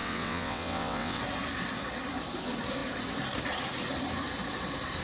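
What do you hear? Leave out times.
Waterjet Italia DX 510-5X CNC waterjet cutting a sheet.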